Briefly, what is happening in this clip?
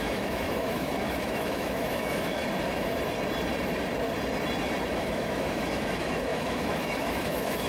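Freight train of tank cars and covered hoppers rolling steadily past through a curve. A continuous rumble of steel wheels on rail runs with a thin high squeal from the wheels in the curve.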